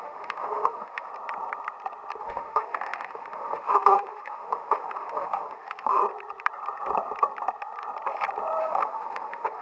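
Mountain bike and rider moving through brush on a dirt trail, heard through the rider's camera: a steady muffled rustle of branches and leaves brushing past, with scattered clicks and knocks from the bike and a few louder knocks around the middle.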